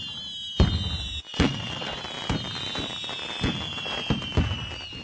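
Fireworks going off: a string of sharp bangs and crackles, the loudest about half a second in, over high whistling tones that slowly fall in pitch.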